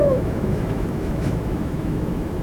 Soundscapes > Other
Wind from Inside Tent